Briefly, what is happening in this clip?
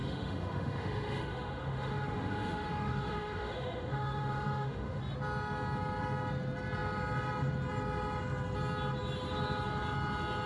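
Many car horns honking from a street jammed with stopped cars: long, overlapping held blasts at several pitches, with a few short breaks, over a low traffic rumble.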